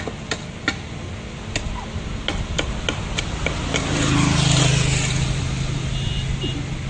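A dozen or so sharp knocks at an uneven pace in the first half, then a motor vehicle passing, a low steady hum with a rushing sound that swells about four seconds in and fades near the end.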